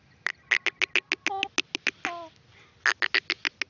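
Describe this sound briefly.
Grey francolin calling.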